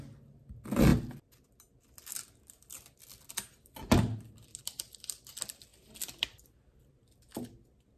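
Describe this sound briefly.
Kitchen knife mincing onion on a plastic cutting board: uneven runs of quick knocks, with papery tearing and crinkling mixed in.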